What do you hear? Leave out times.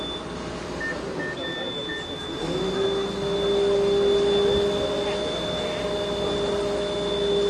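Fire truck's aerial ladder in operation.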